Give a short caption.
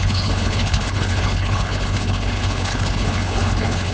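Bobcat compact tractor's diesel engine running steadily under load, driving a heavy-duty 1970s brush hog (rotary cutter) through tall grass.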